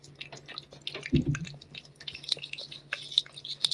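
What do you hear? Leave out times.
Cat licking a Churu paste treat from a squeeze tube held to its mouth: a run of small, wet, irregular tongue-and-lip clicks.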